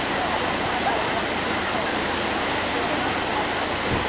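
Mountain stream rushing through rocky rapids: a steady, even rush of water, with faint voices over it.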